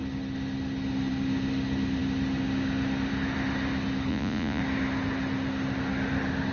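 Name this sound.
machine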